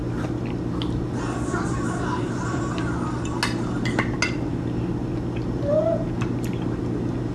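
Metal fork and spoon clinking against a plate and a glass serving dish while eating, with a few sharp clinks about three and a half to four and a half seconds in, over a low steady hum.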